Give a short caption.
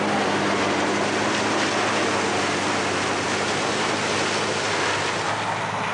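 Sugarcane harvester running steadily: a low engine hum under a loud rushing noise.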